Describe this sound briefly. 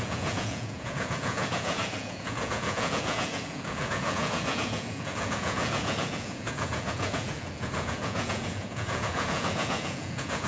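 Double-stack intermodal train's well cars rolling past, steel wheels rumbling on the rails with a loud, steady, rhythmic clickety-clack as the wheels pass.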